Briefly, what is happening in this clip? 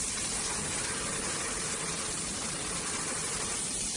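Steady rushing, hissing noise of a plastic pipe extrusion line running in production, even throughout, with no distinct knocks or rhythm.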